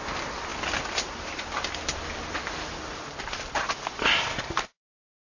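Steady outdoor hiss with rustling and scattered sharp clicks, like a hand-held camera and the leaves in hand being handled. It cuts off abruptly to dead silence about four and a half seconds in.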